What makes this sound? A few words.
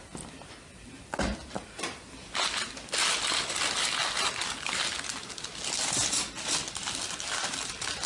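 plastic packaging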